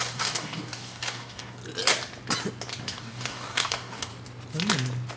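Crinkling of a chocolate truffle's plastic wrapper being handled and eaten from, with small clicks of chewing and mouth sounds. A short voiced hum comes near the end.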